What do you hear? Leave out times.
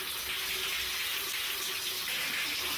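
Shower running steadily, its spray of water hissing and splashing onto the tiled wall and floor.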